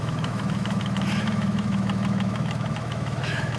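Boat engine idling steadily, with a rapid even pulse.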